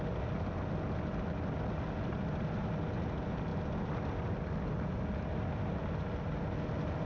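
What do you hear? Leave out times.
Airwolf powered parachute's engine and propeller running steadily in flight, mixed with wind rushing past the cart.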